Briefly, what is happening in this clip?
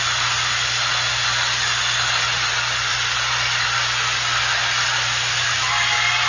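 Battery-powered TrackMaster toy train motor whirring steadily, with a constant low hum under an even mechanical hiss.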